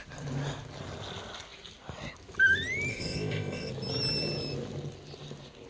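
A person's voice imitating a jet engine spooling up for takeoff: a low hum, then a whistling whine that rises in pitch about two seconds in and is held high for about two seconds.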